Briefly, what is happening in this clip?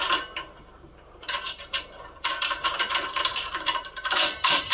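Metal parts of a Birchwood Casey Pigeon Launch clay thrower clinking and rattling as they are fitted together by hand.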